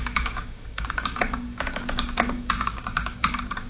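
Typing on a computer keyboard: a quick, irregular run of key clicks as a short line of text is typed.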